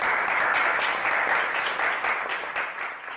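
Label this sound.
applause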